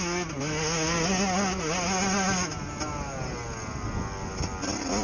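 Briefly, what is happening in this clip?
Yamaha YZ125 two-stroke dirt bike engine under load, its revs rising and falling as the throttle is worked.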